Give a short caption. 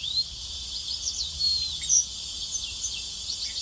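Caged green singers (yellow-fronted canaries) singing in short high chirps and quick rising and falling whistled notes, scattered all through, over a steady high hiss.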